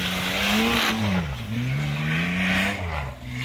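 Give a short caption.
Off-road 4x4's engine revving hard and repeatedly.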